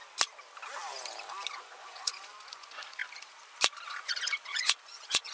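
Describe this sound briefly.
Pine table parts being handled and clamped by hand: scattered sharp clicks and knocks, about five.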